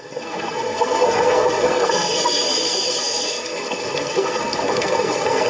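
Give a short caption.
Underwater sound of a scuba diver breathing through a regulator.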